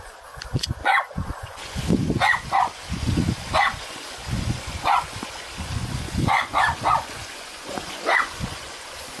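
A white fluffy dog barking a series of single, separate barks, about nine spread irregularly a second or so apart. This is a guard dog's warning barking.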